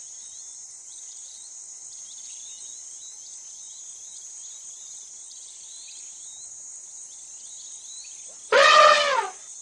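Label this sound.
woman screaming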